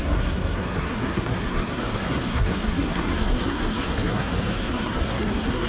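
Outdoor ambience by a pond: a steady hiss with wind rumbling on the microphone in uneven gusts.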